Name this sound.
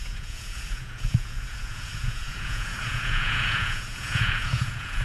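skis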